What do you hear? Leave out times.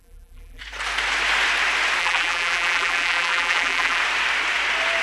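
Audience applauding steadily at the close of a solo piano piece.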